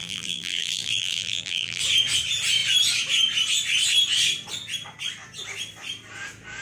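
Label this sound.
songbird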